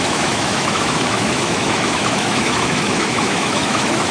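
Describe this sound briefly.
Floodwater running steadily in a loud, even rush of water.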